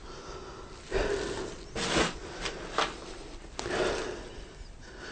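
A person breathing hard close to the microphone, short noisy breaths about once a second.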